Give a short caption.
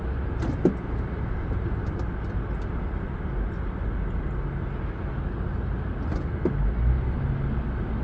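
Car cabin noise while driving.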